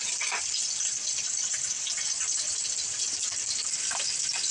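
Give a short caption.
Small fish frying in oil in a wok, a steady sizzle with a few sharp pops.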